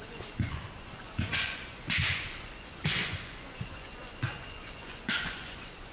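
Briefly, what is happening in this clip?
A steady, high-pitched insect chorus of crickets or cicadas in tropical forest.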